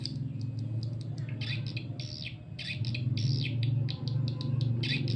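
Recorded swiftlet call played through two AX65 horn tweeters: a run of short, falling chirps with quick clicks between them, over a steady low hum.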